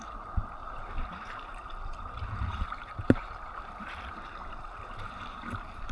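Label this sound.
kayak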